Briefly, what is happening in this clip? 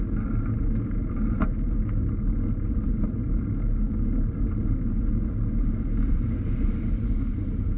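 Steady, loud wind and road rumble on the microphone of a camera riding on a moving bicycle, with a few faint clicks.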